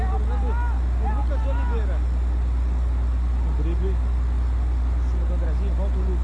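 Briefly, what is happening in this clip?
A loud, steady low hum with no change in pitch or level, with faint voices underneath it.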